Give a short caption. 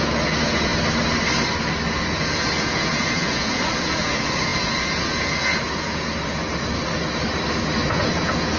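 Sawmill band saw running and cutting through a log: a steady loud mechanical noise with a strong high hiss from the blade in the wood.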